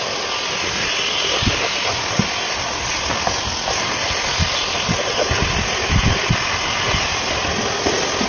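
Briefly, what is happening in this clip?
Dyson cordless stick vacuum running with a crevice tool: a steady, high-pitched motor whir.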